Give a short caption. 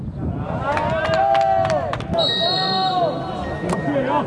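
Players and onlookers shouting during play at an outdoor football match.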